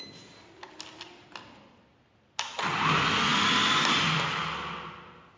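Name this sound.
drone motor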